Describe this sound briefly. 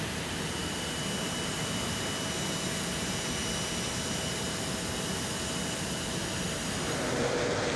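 Steady jet aircraft noise: an even rush with a faint high, constant whine held throughout.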